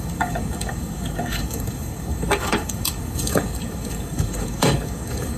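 Cooking tongs clicking and knocking against a pot while stirring asparagus in hot water, with a sharper knock about four and a half seconds in. Water splashes and bubbles faintly underneath.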